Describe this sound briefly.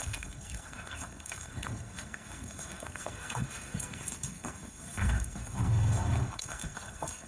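Puppies suckling from their mother dog: scattered soft, wet smacking clicks.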